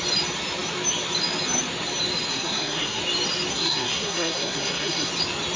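Drilling rig floor machinery running with a steady loud din and a low hum, with short high metallic squeaks here and there.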